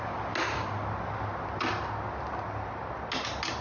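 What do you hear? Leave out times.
Hand ratchet snugging up 10 mm bolts.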